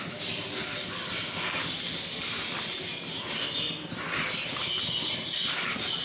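A hand mixing and squeezing thick, crumbly ground urad dal vada dough in a stainless steel bowl: irregular soft rustling and squishing with short scratchy strokes.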